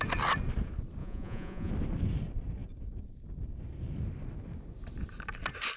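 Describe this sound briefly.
Wind buffeting the microphone of a tandem paraglider coming in low to land, with crackling flaps of gear and harness.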